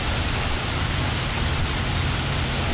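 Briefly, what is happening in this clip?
Small birds chirping.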